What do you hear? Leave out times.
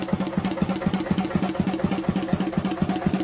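1937 Lister CS 3.5 hp single-cylinder 'Cold Start' diesel stationary engine running steadily at its set speed of about 650 rpm, with a fast, even beat.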